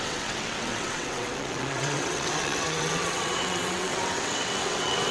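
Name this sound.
road traffic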